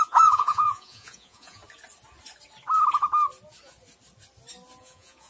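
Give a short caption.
Zebra dove cooing its staccato call.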